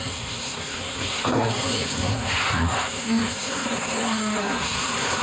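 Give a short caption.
Handheld shower head spraying water steadily.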